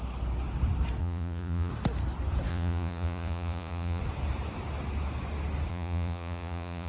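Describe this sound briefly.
Steady low rumble of wind on the microphone over the hum of distant road traffic.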